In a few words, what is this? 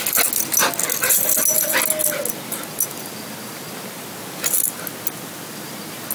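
dog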